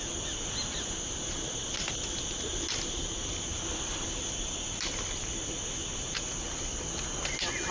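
A steady, high-pitched chorus of insects (cricket- or cicada-like) with a lower band beneath it. About five sharp cracks or snaps are scattered through it, the loudest about one and a half seconds in and near the end.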